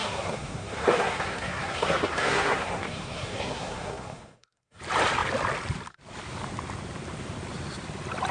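Small waves washing onto a shore of coral rubble, swelling and falling back every second or two. The sound cuts out abruptly for a moment about four and a half seconds in, then resumes.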